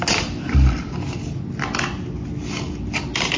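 Plastic snow brush and ice scraper being handled and set down on a concrete floor: a few sharp plastic clicks and taps, spread out, with a cluster near the end.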